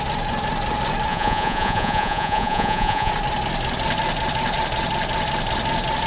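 Volkswagen Gol's 1.6 CHT four-cylinder engine, carburetted with a Weber 460, idling steadily while it warms up, heard from the open engine bay. A steady high whine runs over the idle.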